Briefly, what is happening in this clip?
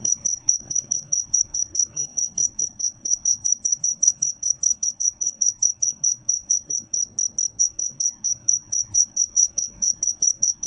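Male cricket calling close to the microphone with its forewings raised.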